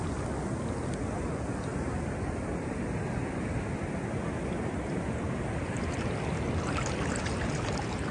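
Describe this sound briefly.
Ocean surf.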